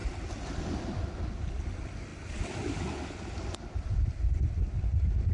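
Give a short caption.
Sea surf washing onto the beach.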